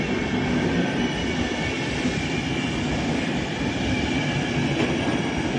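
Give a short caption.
PKP Intercity passenger coaches rolling past along a platform: a steady rumble of wheels on the rails, with thin high-pitched wheel squeals coming and going over it.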